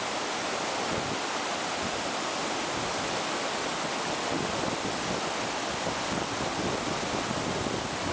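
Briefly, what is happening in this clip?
Glacial meltwater torrent pouring out from under a glacier snout, a loud, steady rush of churning white water.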